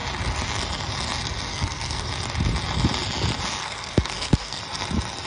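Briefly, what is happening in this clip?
Stick-welding arc from a cellulose pipeline electrode running the hot pass on a steel pipe branch joint: a steady crackling hiss.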